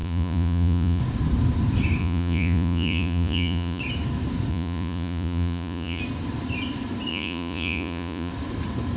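Two runs of short, high bird chirps, five or six quick notes each, starting about one and a half seconds in and again about five and a half seconds in, over a steady low rumble and a faint steady hum.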